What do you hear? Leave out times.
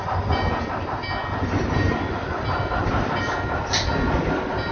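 Model train passenger cars rolling past on layout track, their wheels making a steady rumble.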